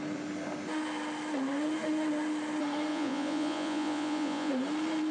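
Countertop blender motor running loud at full speed through a thick beetroot hummus paste of chickpeas, tahini and beetroot. It starts just after the beginning, its pitch dips briefly three times as the paste drags on the blade, and it cuts off near the end.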